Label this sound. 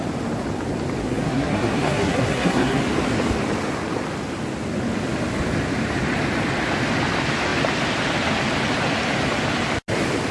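ocean waves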